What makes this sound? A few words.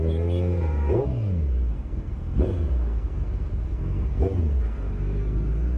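motorcycle engine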